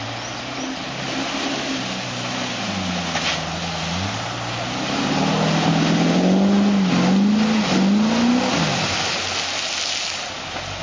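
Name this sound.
4x4 engine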